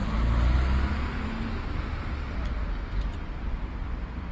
Cricket Field Car Park
Standing by car park barrier